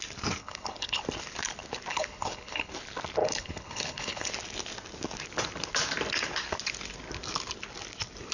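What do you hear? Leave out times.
Close-miked biting and chewing of Korean yangnyeom (sauced) fried chicken: irregular crunches of the fried coating.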